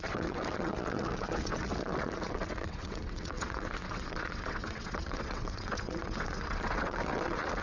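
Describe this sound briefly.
Mountain bike on 2.8-inch plus tyres rolling over a snowy dirt trail: a steady crackling crunch under the tyres, with frequent small knocks and rattles from the bike over the bumps.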